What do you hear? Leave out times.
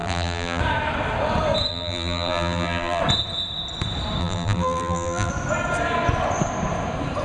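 Basketball bouncing on a hardwood gym floor during play, with scattered sharp impacts and players' voices echoing around the hall.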